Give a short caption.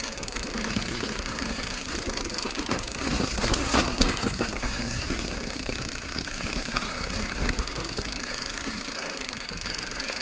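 2021 Giant Reign Advanced Pro 29 full-suspension mountain bike ridden over dirt and rock singletrack: a steady rush of tyre noise with frequent knocks and rattles from the bike.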